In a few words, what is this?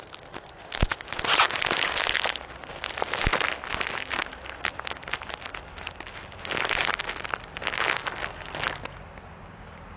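plastic wrapping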